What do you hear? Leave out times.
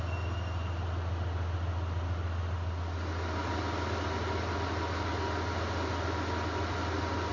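DF200 diesel-electric freight locomotive's diesel engines running close by: a steady, loud, low drone.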